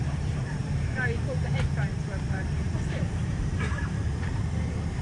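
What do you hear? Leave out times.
Steady low rumble of airliner cabin noise inside a Boeing 747's upper deck, engines and air flow holding an even level, with faint voices of other passengers in the background.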